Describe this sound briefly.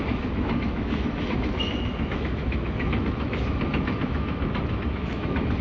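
Steady rumble and rattling of a moving vehicle heard from inside.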